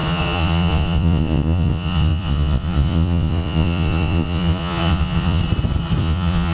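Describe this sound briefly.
Quadcopter's electric motors and propellers running with a steady, loud buzzing whine, heard up close from a camera on the quadcopter itself as it hovers and descends to land.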